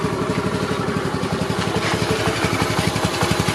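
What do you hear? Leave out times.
Small motorcycle-type engine idling steadily with a rapid, even beat: an engine sound laid in for the hand-pushed toy quad bike.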